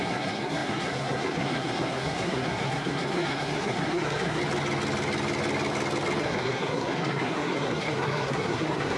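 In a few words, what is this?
tractor engine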